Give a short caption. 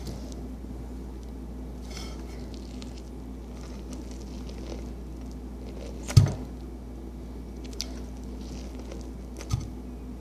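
A toddler gnawing and chewing corn on the cob: scattered small wet mouth clicks over a steady low hum.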